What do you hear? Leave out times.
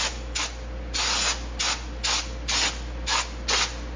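Aerosol brake cleaner sprayed onto a rear drum brake assembly: a long hissing blast.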